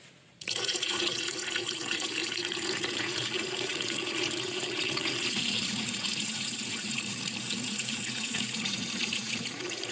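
Tap water running steadily into a glass beaker of mandarin segments in a stainless steel sink, rinsing out the acid used to dissolve their inner skins. The flow starts abruptly about half a second in.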